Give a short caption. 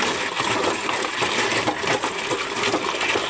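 Hand-cranked manual coffee pulper working through ripe coffee cherries and water.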